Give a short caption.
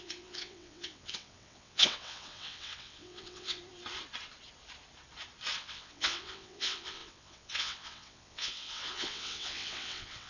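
Pages of a paper-bound 1924 book being leafed through by hand: quick crisp paper flicks and rustles.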